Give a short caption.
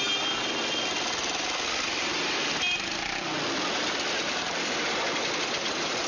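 Many motorcycles ride past together at parade pace, their engines running in one dense, loud noise with no single machine standing out.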